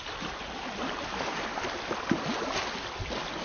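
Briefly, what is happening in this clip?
River water rushing and splashing around a kayak's hull as it runs through a fast, choppy riffle, with a low rumble underneath.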